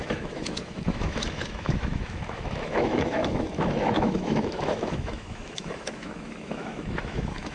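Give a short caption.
Mountain bike riding fast down a dirt trail, heard from a handlebar-mounted camera: wind buffeting the microphone, tyres rolling over dirt, and the bike rattling and clacking over bumps.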